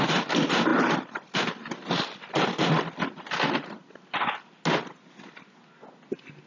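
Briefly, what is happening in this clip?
A congregation sitting back down in wooden pews.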